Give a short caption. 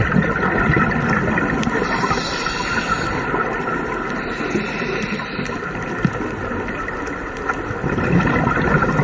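Underwater sound of scuba divers breathing through their regulators, heard through a camera housing.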